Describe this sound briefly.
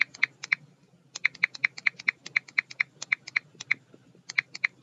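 Computer keyboard typing.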